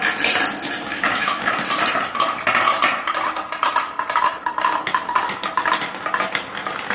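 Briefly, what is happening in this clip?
Many glass marbles rolling down plastic and wooden marble-run tracks, clicking and clattering against each other and the track in a dense stream of small knocks.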